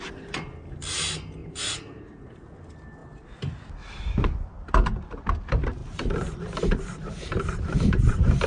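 Clicks and knocks of a BMX wheel being handled. Then, from about five and a half seconds in, a floor pump worked in quick, even strokes, each with a hiss of air, growing louder near the end as a repaired flat tyre is pumped up to high pressure.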